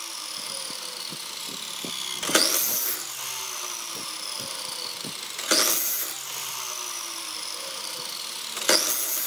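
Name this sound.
miter saw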